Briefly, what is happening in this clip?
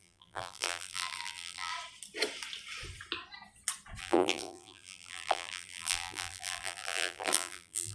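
A person chewing a mouthful of baked beans close to the microphone, with wet smacking and short clicks throughout.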